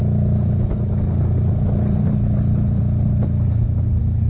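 Sport motorcycle's engine running at a steady cruise, with road and wind noise.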